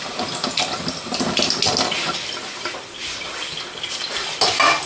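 Kitchen tap running into a sink, with light clatter of things under the water, followed near the end by a short, louder clatter of kitchenware.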